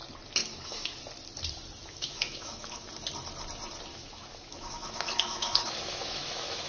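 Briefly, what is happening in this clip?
Rice-flour onion fritters deep-frying in hot oil in a kadai.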